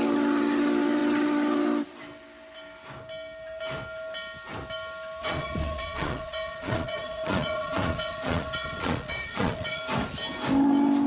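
Norfolk & Western J-class 611 steam locomotive passing. It blows a loud, steady chime whistle, then its exhaust beats about three times a second, growing louder as it nears. Near the end it gives one more short whistle blast.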